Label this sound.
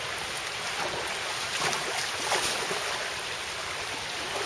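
floodwater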